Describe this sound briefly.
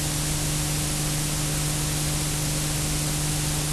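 Steady hiss with a low electrical hum and no other sound: the background noise of a silent home-movie transfer.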